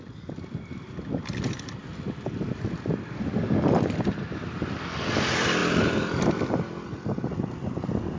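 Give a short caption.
Wind rushing over the microphone and road rumble from a bicycle being ridden on a paved road, with frequent small knocks and rattles.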